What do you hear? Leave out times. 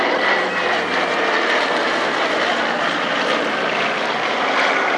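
Consolidated PBY-5A Catalina flying past low, its two Pratt & Whitney R-1830 Twin Wasp radial engines and propellers making a loud, steady drone as it banks away.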